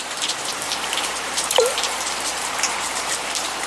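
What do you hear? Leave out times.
Rain falling on a puddle and the ground.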